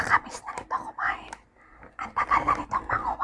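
A woman speaking in a soft whisper, with a short pause about halfway through.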